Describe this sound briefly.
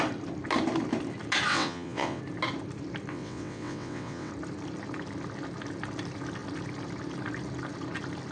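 Red chili sambal simmering and bubbling in a wok.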